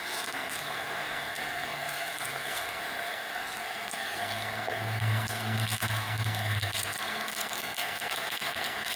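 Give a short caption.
Budgie chewing and shredding a balsa wood chip with her beak: irregular crisp snips and crackles of splintering wood fibres, coming in quick clusters with short pauses between them.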